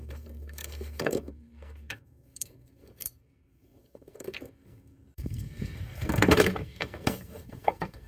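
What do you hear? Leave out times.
Hand ratchet clicking in quick strokes as a bolt on the brake hose bracket of the trailing arm is worked loose.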